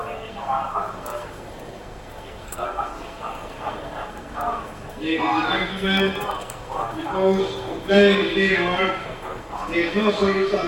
London Aldgate East Subway station, waiting for the train
Poplar, Greater London, UK, 2 October 2010, 10:30